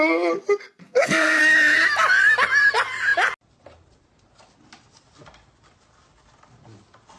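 Husky howling and yowling in a wavering voice that rises and falls, in two stretches, the second louder. It cuts off abruptly about three seconds in, leaving only faint low sounds.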